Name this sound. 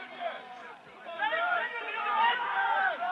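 men shouting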